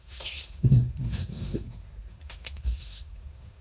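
A roll of washi tape being handled and its tape pulled off, with papery rustles, a soft knock about a second in and a few light clicks a little after two seconds.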